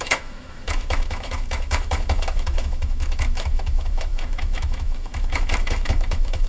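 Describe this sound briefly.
A small sponge pounced rapidly on a plastic stencil over a journal page.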